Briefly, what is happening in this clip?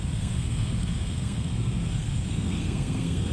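Dense road traffic, mostly motorbike engines, running steadily at a railway level crossing as the waiting vehicles start to move.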